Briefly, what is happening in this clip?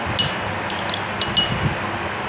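A paintbrush clinking against a ceramic watercolour palette.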